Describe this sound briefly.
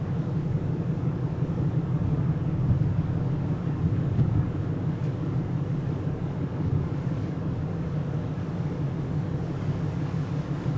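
Steady low drone of the Aogashima Maru ferry's engines, heard on board while the ship is under way, over an even rush of noise.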